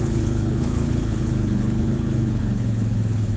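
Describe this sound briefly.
Can-Am Outlander XMR 570 ATV's V-twin engine running under throttle, its revs rising and falling over and over.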